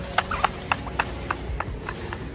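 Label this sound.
clicks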